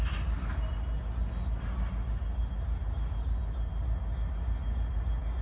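Outdoor ambience dominated by a steady low rumble, with four quick, faint high chirps between about a half and two seconds in.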